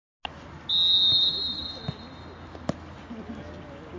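Referee's whistle blown in one long blast for the second-half kick-off, loud at first and then trailing away, followed by two sharp knocks.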